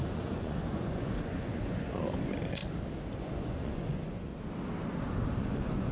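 Creek water rushing steadily, with wind buffeting the microphone; a single sharp click about two and a half seconds in.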